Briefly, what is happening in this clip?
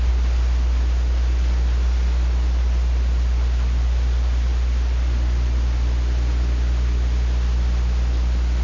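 A steady low hum under an even faint hiss, unchanging throughout, with no distinct events.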